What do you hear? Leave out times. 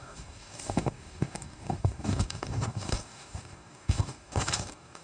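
Clip-on lavalier microphone being handled and re-clipped to a shirt: scattered faint clicks and rubs of fingers and fabric on the mic.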